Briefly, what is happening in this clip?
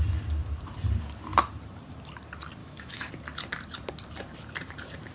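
A pomsky dog crunching and chewing a raw carrot: an irregular string of sharp, loud crunches with pauses between bites.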